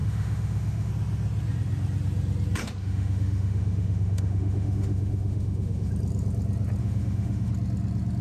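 1975 Chevrolet K10 pickup idling steadily through new glass pack mufflers, a loud, low, even exhaust note. A single sharp click comes about two and a half seconds in.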